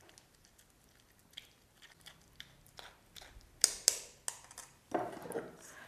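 Steel spoon crushing soft custard apple pulp in a wire-mesh sieve: faint wet squishing and scraping with scattered small clicks of the spoon on the mesh. The clicks grow busier as it goes, with two sharper ones about four seconds in.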